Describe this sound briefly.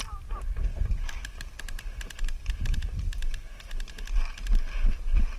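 Paintball markers firing rapid strings of shots.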